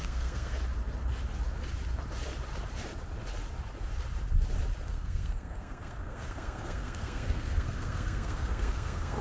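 Wind buffeting the microphone as a steady low rumble, with faint irregular rustles of footsteps through tall dry weeds.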